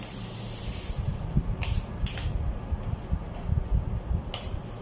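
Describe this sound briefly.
Drinking from a small plastic water bottle.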